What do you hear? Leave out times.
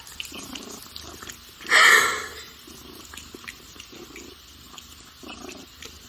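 Domestic cat purring in soft, repeating waves while its lower back is scratched. A few short, louder sounds break in, two of them quick stuttering runs.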